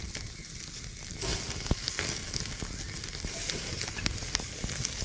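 Squid tentacles sizzling on a grill straight over an open fire, with scattered sharp pops and crackles.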